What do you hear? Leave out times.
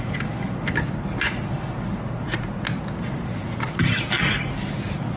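Injection-moulded plastic fuselage halves of a 1/48 Fujimi Mirage III C kit being handled and pressed together by hand, giving scattered sharp plastic clicks and taps.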